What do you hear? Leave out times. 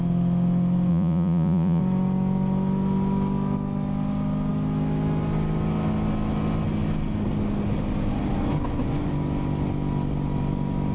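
Ginetta G40 race car's engine heard from inside the car at racing speed, its note climbing steadily under acceleration.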